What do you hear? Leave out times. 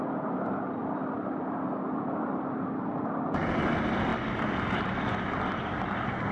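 Large luxury limousine driving, with steady road and engine noise that changes abruptly at each cut between shots.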